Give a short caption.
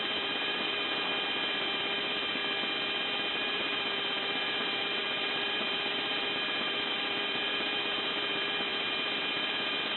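Steady electrical hum on an F-16's cockpit radio and intercom audio channel between transmissions: an even drone made of several fixed tones.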